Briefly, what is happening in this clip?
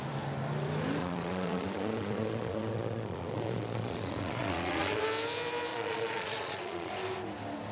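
Dirt-track stock race truck engines running as the trucks drive past on the oval, the engine note rising and falling as each goes by.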